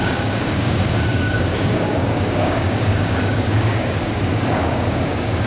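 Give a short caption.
Freight train of bulk cement tank wagons rolling past at speed: a steady rumble of steel wheels on rail.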